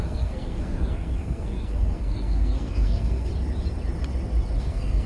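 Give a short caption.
Small birds chirping faintly over a low, steady outdoor rumble.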